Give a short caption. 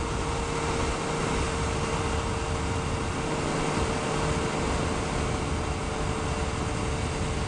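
Yamaha YZF-R6S sport bike's inline-four engine running steadily under way uphill, mixed with a steady rush of wind and road noise.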